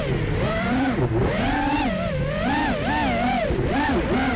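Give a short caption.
FPV quadcopter's brushless motors whining.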